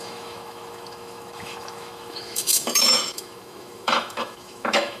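Long metal aquascaping tools (tweezers and a substrate spatula) clinking against each other and a wooden table as they are set down: one loud clatter about three seconds in, then a few lighter knocks. Before that, only a faint steady hum.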